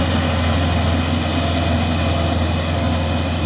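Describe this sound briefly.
Kubota L4508 tractor's diesel engine running steadily under load as it pulls a rotavator through a flooded paddy field. It grows louder as the tractor passes close by.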